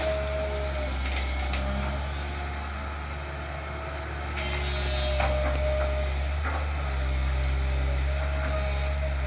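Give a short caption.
Long-reach Kobelco SK07 excavator's diesel engine running with a steady low drone that swells and eases as the hydraulics take load while the boom works. A few sharp knocks sound over it.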